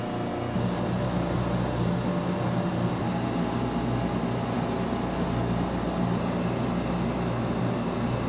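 Steady hum and whir of refrigeration machinery running in a machine house, with a low even drone under a wash of fan-like noise. It grows a little louder about half a second in.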